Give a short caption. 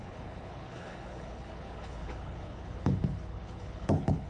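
Steady low hum of an idling truck.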